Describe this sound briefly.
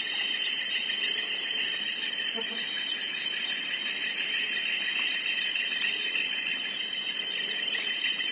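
Night chorus of crickets and other insects: a steady high-pitched trilling over a rapid, evenly pulsed chirping.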